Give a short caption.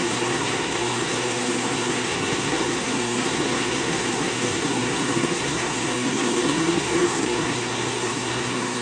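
Lathe running steadily while a skew chisel shaves a spinning acrylic resin pen blank: a constant motor hum under the hiss of the cut.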